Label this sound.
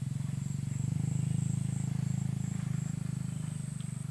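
vehicle engine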